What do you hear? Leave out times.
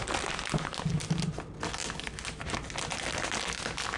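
Plastic comic book bags crinkling as comics and their cardboard backing boards are handled and slid in and out of them, in irregular bursts with short pauses.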